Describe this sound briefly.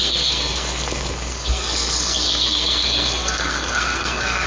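Backyard songbirds chirping and twittering.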